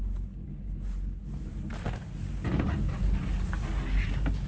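Skis touching down on packed snow at a chairlift's unloading ramp and scraping and sliding over it, starting about one and a half seconds in, over a steady low rumble.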